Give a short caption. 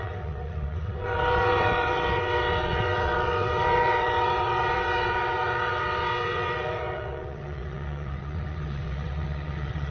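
Diesel freight locomotive's air horn sounding a chord in the grade-crossing pattern: long, long, short, long, over the steady low rumble of its engine.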